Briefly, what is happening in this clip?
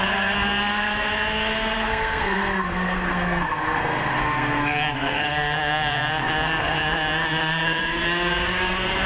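Onboard sound of a two-stroke racing kart engine under full throttle, its pitch climbing steadily as the kart gains speed.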